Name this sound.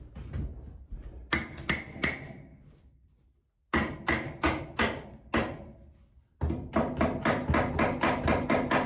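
hammer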